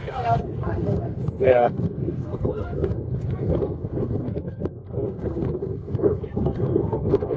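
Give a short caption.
Distant, indistinct voices of soccer players and spectators calling out, over a steady low rumble of wind on the microphone.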